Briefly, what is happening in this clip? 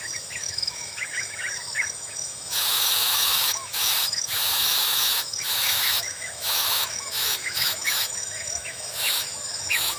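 Insects trill steadily in the rice with a few short chirps.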